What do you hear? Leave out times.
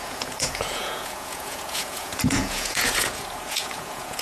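Sharp metallic clicks and knocks, about half a dozen spread out with gaps between, as a rear brake caliper and a hand tool are handled during reassembly.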